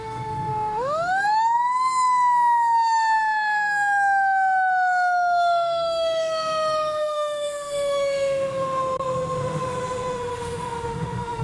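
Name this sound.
siren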